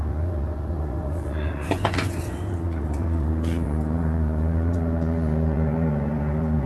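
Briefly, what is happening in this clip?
A steady low mechanical hum, like an idling engine.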